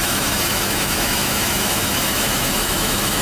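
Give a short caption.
Steady hiss of background noise.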